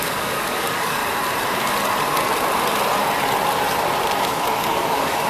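HO-scale model train running along three-rail Märklin AC track, a steady running noise that grows a little louder during the first two seconds as the train comes nearer.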